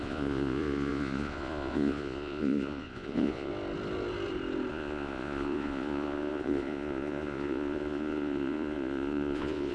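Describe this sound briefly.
Yamaha YZ two-stroke dirt bike engine running under the rider, its revs rising and falling over and over as the throttle is worked along a trail.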